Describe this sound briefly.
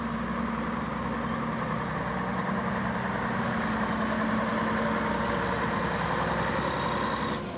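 Komatsu HM400-2 haul truck's 15.2 L six-cylinder diesel engine running steadily, with a few abrupt shifts in level and pitch along the way.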